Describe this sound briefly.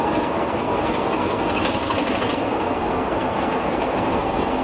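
A British Rail Class 33 diesel locomotive running light along the track, its Sulzer diesel engine running steadily.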